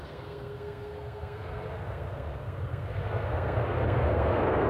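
Airbus A330-243 with Rolls-Royce Trent 700 engines rolling out just after touchdown: a low rumble that swells from about three seconds in into a loud, rising rush as the engines spool up, typical of reverse thrust on the landing roll.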